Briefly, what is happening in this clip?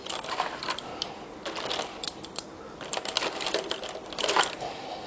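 Irregular light clicks and taps, like small objects being handled at close range.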